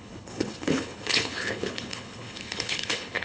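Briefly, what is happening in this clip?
Packaging of sanitary pads being worked open by hand: faint, scattered crinkling and tearing, with a few sharper snaps.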